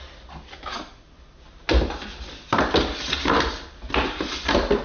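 Cardboard toy packaging being handled: after a quiet start, a run of irregular scrapes and knocks from about two seconds in as the box pieces rub and are set down on the table.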